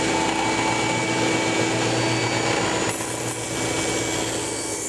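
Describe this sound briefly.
A homemade high-speed cane profiling machine runs while cutting a piece of contrabassoon cane, with its dust-extraction hose drawing air. It makes a steady motor whine over a rasping cutting noise.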